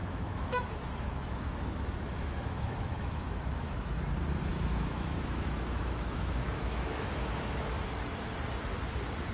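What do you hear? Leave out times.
City street traffic: cars and buses passing with engines running steadily.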